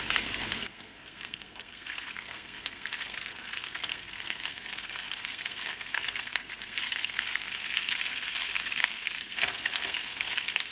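Fresh spinach and sun-dried tomatoes sizzling and crackling in hot avocado oil in a skillet. The sizzle drops sharply about half a second in, then slowly builds again.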